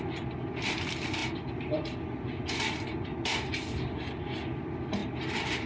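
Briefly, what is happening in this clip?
Aluminum foil crinkling in short bursts as it is pressed and crimped around the rim of a cooking pot, over a steady low background hum.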